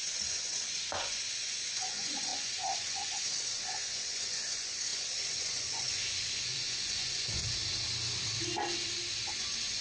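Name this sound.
hiss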